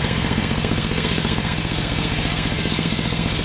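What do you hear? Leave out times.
Circular saw bench ripping sengon wood lengthwise, its motor running with a fast, steady throb under the high hiss of the blade cutting.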